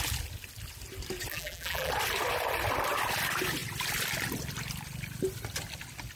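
Water pouring from a plastic pipe and splashing into a steel basin and onto the ground, in uneven surges that are loudest around the middle and ease off near the end.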